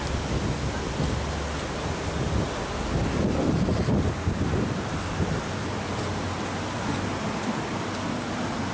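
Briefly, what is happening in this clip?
Wind buffeting the camera's microphone in wet, stormy weather, a rough rumbling noise that comes in gusts.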